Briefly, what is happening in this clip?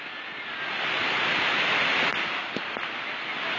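Steady rushing water noise.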